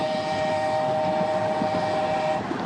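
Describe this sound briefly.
Miniature steam locomotive's whistle blowing a long, steady chord of several notes.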